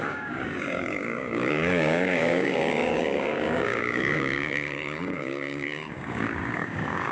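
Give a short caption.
Motocross dirt bikes' engines revving up and down as several bikes race past on the track.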